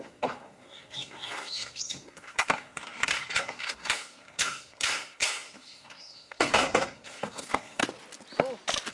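Camping gear being unpacked and handled: a busy run of rustling bags and fabric and sharp clatters, including a metal electric-fan guard being handled. A few short high chirps come through near the start.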